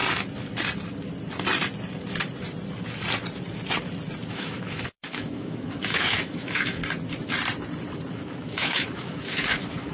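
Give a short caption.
Leafy greens being cut finely by hand, held over a steel wok.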